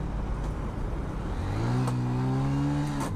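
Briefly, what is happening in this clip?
Hero Honda Super Splendor's single-cylinder four-stroke engine running on the move with wind rush.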